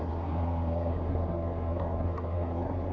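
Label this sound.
excavator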